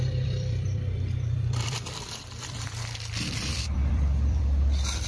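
An engine runs with a steady low drone that drops lower a little past halfway. Over it come two short hissing, rustling bursts, about one and a half seconds in and again near the end.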